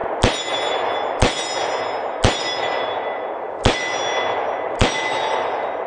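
Five shots from a Rock Island Armory AL3.1 snub-nose .357 Magnum revolver firing 158-grain .357 Magnum rounds, about a second apart with a longer pause before the fourth. Each shot is followed by the ringing clang of a steel target being hit.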